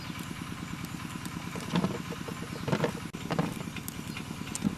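A small engine runs steadily in the background with a fast, even low pulse. A few sharp taps and clicks come through it as grapes are pulled off their bunches and dropped into a plastic basket.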